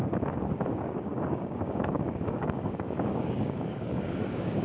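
Wind buffeting the microphone of a phone on a moving bicycle: a loud, gusty rushing noise.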